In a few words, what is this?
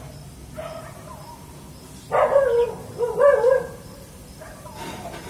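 dog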